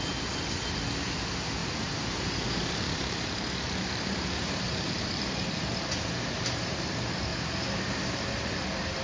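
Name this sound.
road traffic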